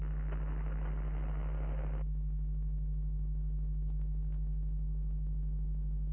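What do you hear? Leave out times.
A steady low electrical hum, with two bursts of thin, telephone-like hiss over it.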